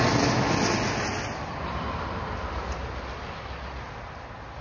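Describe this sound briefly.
V/Line G class diesel-electric locomotives hauling a freight train, their engines droning steadily and growing louder as the train approaches, with wheel-and-rail noise on top.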